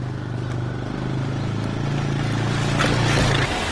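A motor or engine running with a steady low hum that shifts up in pitch a couple of times and grows louder, then drops away suddenly near the end.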